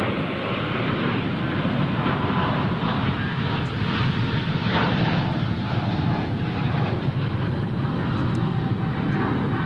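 Jet engines of a twin-engine Boeing 777 at takeoff power as it climbs out, a steady, loud, deep rumble with a faint whine above it.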